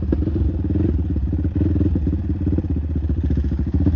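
ATV engine running as the quad is ridden, a low, rapid, even firing beat.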